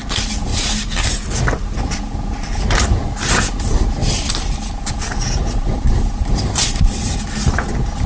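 Paper pages of a thick softcover booklet being turned by hand, one after another: a string of short, irregular paper rustles and flicks over a faint steady hum.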